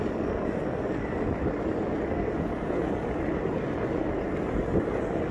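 ICE recumbent trike rolling at speed on asphalt: steady tyre noise mixed with wind on the microphone, with a light knock about four and a half seconds in.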